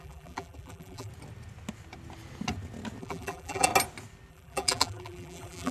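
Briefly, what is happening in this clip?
Wrench on a brake line fitting at the master cylinder, giving short clusters of sharp metal clicks and taps as the fitting is worked loose.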